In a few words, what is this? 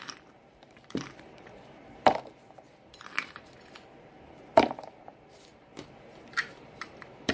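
ice cubes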